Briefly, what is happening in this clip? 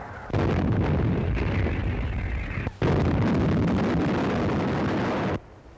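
Artillery firing: repeated heavy gun reports, each trailing into a long rumble.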